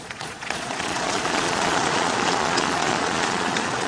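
A large congregation applauding: a dense, steady clatter of many hands clapping that builds over the first second and then holds.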